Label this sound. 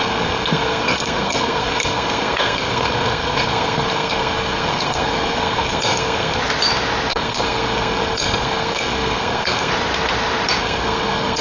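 wrench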